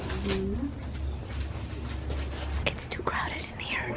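Soft, low voices murmuring, with short quiet vocal sounds about half a second in and again near the end, over a steady low room hum.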